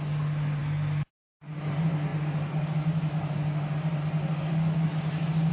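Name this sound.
machine hum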